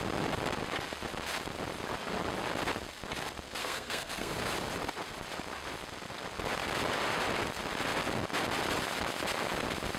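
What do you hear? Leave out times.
Cherries and strawberries being stirred in a pot for jam: the spoon scrapes and clicks against the pot through the wet fruit, over a steady hiss with many small clicks.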